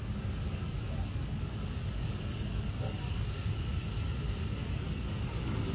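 Steady low outdoor background rumble, with a few faint short high chirps in the second half.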